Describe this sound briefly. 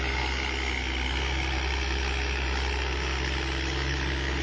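Diesel engine of a semi truck hauling a loaded flatbed, running steadily at a low, even pitch.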